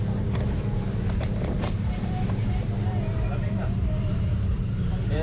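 Motorboat engine running steadily, a low continuous rumble heard from inside the boat's cabin, with a man starting to speak near the end.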